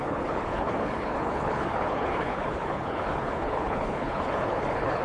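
Steady distant vehicle and engine noise, an even rumble with a faint low hum and no single event standing out.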